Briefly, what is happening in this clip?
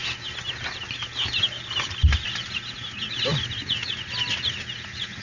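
A brooder full of day-old broiler chicks peeping constantly, many short high cheeps overlapping.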